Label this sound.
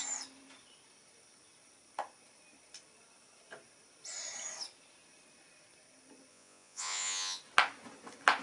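owl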